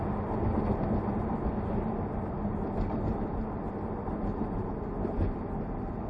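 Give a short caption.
Road and engine noise inside a Porsche's cabin while driving along at a steady pace.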